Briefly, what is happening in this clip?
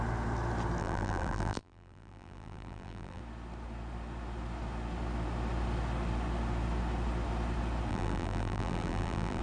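Amana PTAC air conditioner running with a steady hum.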